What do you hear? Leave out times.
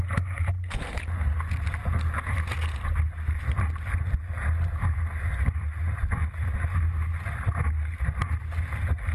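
Water rushing and splashing against a surfboard, picked up close by a GoPro mounted on the board.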